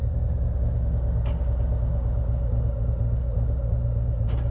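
Harley-Davidson Road Glide's V-twin engine idling steadily.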